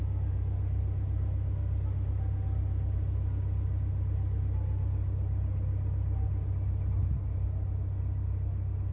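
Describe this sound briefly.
A narrowboat's inboard diesel engine running steadily as the boat cruises, a low, even engine note that holds unchanged throughout.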